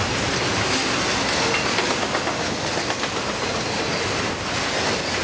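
Double-stack intermodal well cars loaded with containers rolling past at speed: a steady, even rumble of steel wheels on rail.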